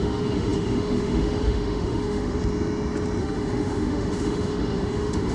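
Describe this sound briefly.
Cabin noise of a jet airliner taxiing: the engines' steady hum holding one pitch over a low, uneven rumble from the wheels rolling on the taxiway.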